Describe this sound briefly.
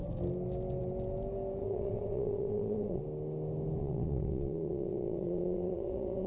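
Mercedes-AMG A 45's turbocharged 2.0-litre four-cylinder at full throttle, heard from inside the cabin.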